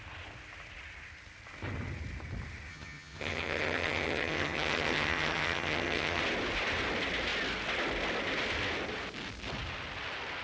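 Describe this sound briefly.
Battle sounds on an old film soundtrack: a dense crackle of rifle and machine-gun fire mixed with explosions. The noise breaks off and changes abruptly several times.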